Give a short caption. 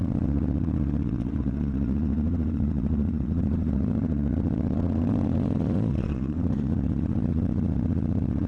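Triumph Scrambler 1200 XC's 1200 cc parallel-twin engine running at low speed. The throttle is opened and eased off a few times, the engine note rising and falling, with the sound echoing in an underground car park.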